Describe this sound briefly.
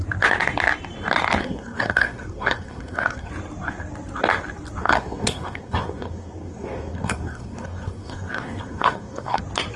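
Close-up biting and chewing of a wet KitKat chocolate wafer bar.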